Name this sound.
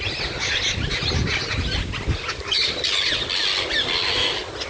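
birds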